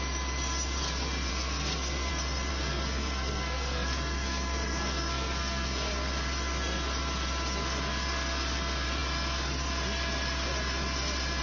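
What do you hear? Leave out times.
A small vehicle's engine running steadily at a constant speed. It makes an even low drone with a steady whine over it, and does not speed up or slow down.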